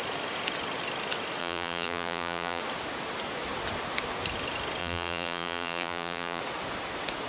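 Insects trilling in one steady, unbroken high-pitched note, with a few faint ticks.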